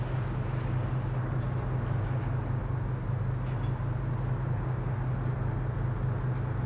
In the harbour of Skudeneshavn at a rock full with breeding seagulls on a windy summer day. The permanent sound of a ship motor nearby.
international sound scapes - topographic field recordings and social ambiences